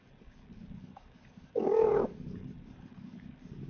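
A cat meows once, a single call about half a second long near the middle.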